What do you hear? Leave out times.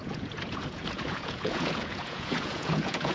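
Water rushing and splashing along the hull of a small plywood sailing skiff under way, with wind on the microphone.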